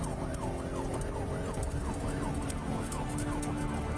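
Police car siren on a rapid yelp, its pitch sweeping up and down two to three times a second, over steady engine and road noise from the pursuing cruiser.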